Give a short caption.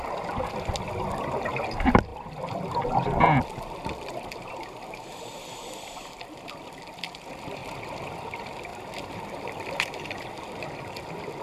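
Underwater sound of a scuba dive picked up through a camera housing: a muffled wash of water noise.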